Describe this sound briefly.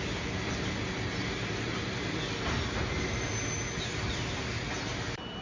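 Wire-processing machinery for a 3D panel welding line running steadily: a continuous mechanical din with a low hum and a few brief high squeals.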